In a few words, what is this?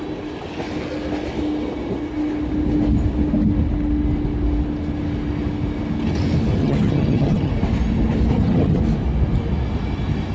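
train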